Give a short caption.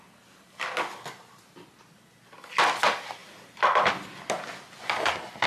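Clear plastic caddy of skincare bottles and tubes being handled and set down.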